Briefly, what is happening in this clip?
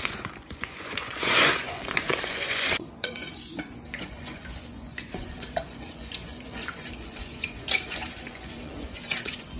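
Dry red lentils poured from a bag into a rice cooker's metal inner pot, a steady rattling hiss with a brief pause.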